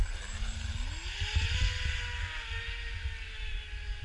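Brushless electric motor of an Atomik Barbwire RC boat whining over a hiss of water spray. Its pitch climbs steeply about a second in as the boat speeds up, then eases slowly lower.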